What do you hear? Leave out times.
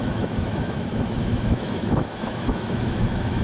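Moving diesel-hauled passenger train heard at a coach window: the steady running noise of wheels on rail over a low engine hum.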